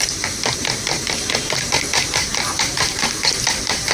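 Curd (dahi) being beaten by hand in a bowl: a utensil clicks against the bowl in a quick, steady rhythm of about five strikes a second.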